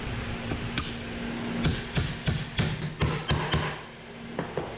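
Hammer driving nails through a wooden strip into a plywood board: a run of about seven quick blows starting about two seconds in, then two lighter taps.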